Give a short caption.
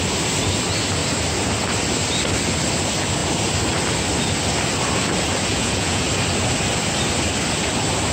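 Steady outdoor background hiss with a few faint, light clicks scattered through it.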